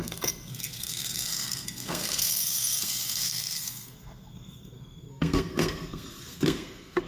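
Freshly roasted coffee beans poured from a hot-air roaster's glass chamber into a glass jar, a dense clattering rattle of beans on glass that builds and stops about three and a half seconds in. A few sharp knocks follow as the chamber is set back onto the roaster base.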